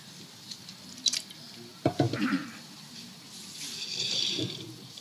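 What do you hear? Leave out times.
Small crockery being handled close to a microphone.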